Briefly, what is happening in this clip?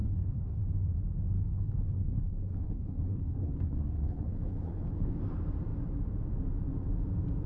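Car heard from inside the cabin while driving: a steady low rumble of engine and tyre noise.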